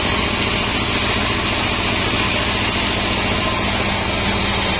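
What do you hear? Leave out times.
Vertical band sawmill running steadily as its blade rips lengthwise through a large wadang log.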